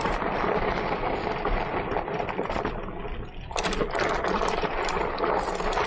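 Electric bike ridden over a rough dirt trail: steady tyre and riding noise with many small rattles and knocks from the bike.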